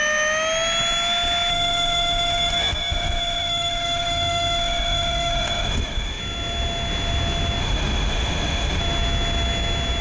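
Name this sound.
ducted fan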